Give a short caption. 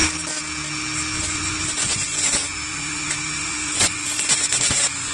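Dremel rotary tool with a cutoff wheel running at steady speed, cutting slots into the heads of seized fuel-injector retaining screws on a fuel rail so they can be turned with a screwdriver.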